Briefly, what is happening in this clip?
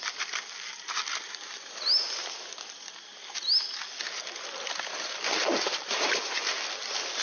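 Dry leaf litter rustling and crackling under macaques moving and feeding.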